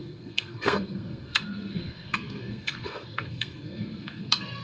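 Chewing on adobo chicken feet: faint, irregular mouth clicks and smacks, roughly two a second.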